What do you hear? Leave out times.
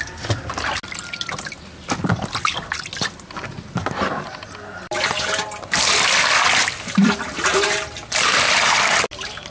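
Water sloshing, splashing and dripping in a plastic bowl as raw pork intestines are washed by hand, coming in several loud bursts with quieter dripping between.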